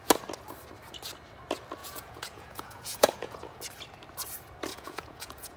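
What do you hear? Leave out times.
Tennis rally on a hard court.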